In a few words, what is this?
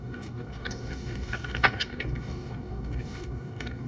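kitten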